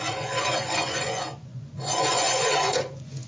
Brushing Against Metal
brush, impact, steel, blade, percussion, clank, ting, scabbard, metal, ring, bell, sharpen, shing, sharp, knife, scrape, metallic, hit, clang, sword